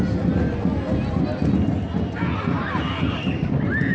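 A crowd of many people talking over one another, with a constant low rumble beneath the voices; one voice rises louder about halfway through.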